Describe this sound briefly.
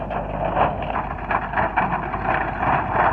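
Hyundai 60 excavator's diesel engine running steadily under loud crackling and crunching of wood framing and sheet metal being torn and crushed by the bucket, full of sharp cracks.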